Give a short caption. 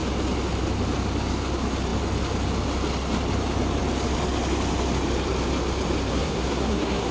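Thick jet of water from a tractor-driven tubewell pump pipe pouring steadily into a concrete tank, a continuous rushing splash. Under it the tractor engine runs steadily, sped up to drive the pump. The newly bored well is being pumped for the first time under strong pressure.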